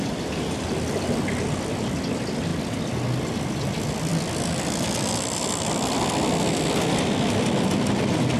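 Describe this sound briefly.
G-scale model diesel locomotive and hopper cars rolling along garden railway track, a steady rolling clatter of wheels on rail.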